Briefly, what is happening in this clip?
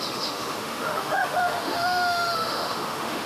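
Birds calling faintly over a steady background hiss.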